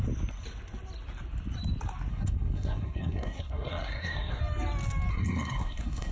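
A long drawn-out vocal call starting a little under three and a half seconds in and lasting about two seconds, its pitch falling slowly, over a steady low rumble.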